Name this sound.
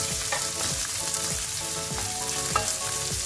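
frying pan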